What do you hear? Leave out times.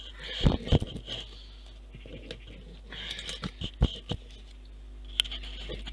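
Handling noise from a small handheld camera being moved about: scattered taps and rubbing scrapes against its body.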